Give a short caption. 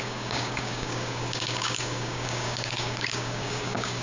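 Spring-loaded stainless-steel portion scoops clicking and scraping as they scoop and release soft croquette filling: scattered sharp clicks.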